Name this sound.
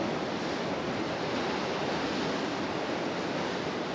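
ocean waves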